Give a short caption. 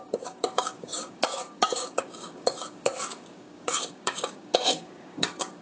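A metal spoon scraping and clinking against the inside of a stainless steel mixing bowl as batter is scraped out into a frying pan. It makes irregular sharp taps with brief ringing and a few short scrapes.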